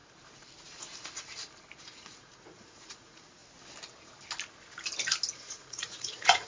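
Water dripping and splashing lightly in a basin as gloved hands lift and move a soaked banknote: scattered small drips and splashes starting about half a second in, growing busier and loudest near the end.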